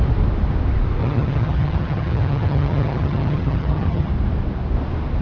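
Wind noise on the microphone over the steady wash of ocean surf.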